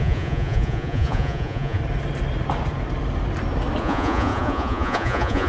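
Water splashing as a hand scoops and flings water in a shallow stream, strongest about four to five and a half seconds in, over a steady low rumble.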